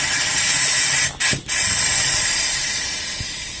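Air hissing into a car's cooling system through a coolant vacuum tester as its valve is opened to let the vacuum out. The hiss breaks off twice briefly about one and a half seconds in, then fades steadily as the vacuum drops.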